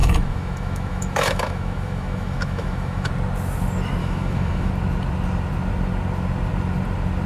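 A single loud thump, typical of a car door shutting, followed by a smaller click about a second later. Under them the car's engine runs with a steady low hum, heard from inside the cabin.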